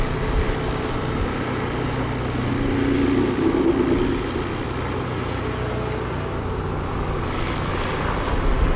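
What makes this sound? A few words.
reversing alarm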